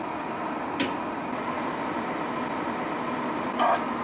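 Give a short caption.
Fumeo film projector starting up.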